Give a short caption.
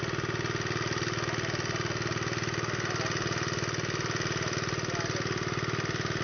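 Small engine-driven water pump running steadily, pumping water out of a fish pond.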